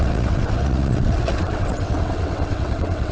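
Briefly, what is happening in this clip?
Motorcycle engine running under way with wind and road noise, easing off as the bike slows.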